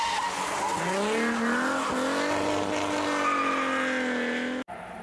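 Rally car taking a hairpin, with a tyre squeal at the start, then its engine revving hard as it accelerates out, the pitch climbing about half a second in and staying high. The sound breaks off abruptly near the end.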